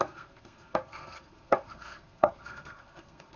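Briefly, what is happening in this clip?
A coin scraping the coating off a scratch-off lottery ticket on a wooden table, in short scratchy strokes.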